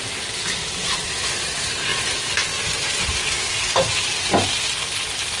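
Beef and onions sizzling steadily as they fry in a stovetop pot, with a few sharp knocks in the second half.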